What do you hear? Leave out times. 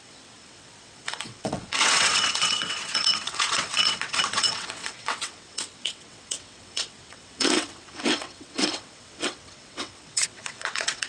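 A Doritos Habanero Bites snack bag crinkling and crackling as it is handled and torn open, in many short irregular bursts with sharp snaps.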